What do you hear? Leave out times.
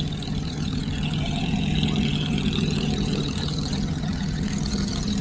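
A car engine idling steadily and evenly, with no revving.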